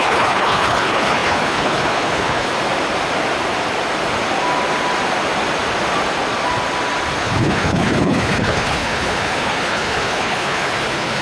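Ocean surf washing onto the beach as a steady rush of noise. Wind buffets the microphone about seven and a half seconds in and again near the end.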